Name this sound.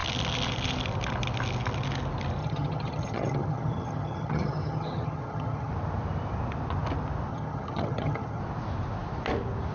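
coffee beans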